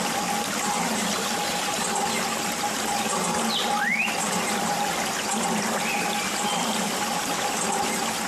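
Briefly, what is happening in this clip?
Thin stream of water trickling and splashing onto a small plastic toy truck, rinsing off wet sand. A faint steady hum runs underneath, with a few short falling whistles.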